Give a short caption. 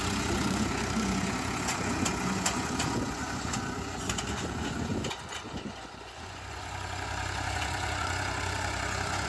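Farmtrac 60 Valuemaxx tractor's diesel engine running steadily under load as it pulls a nine-tine cultivator, growing louder and softer as it works.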